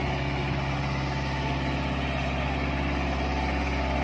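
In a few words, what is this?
road roller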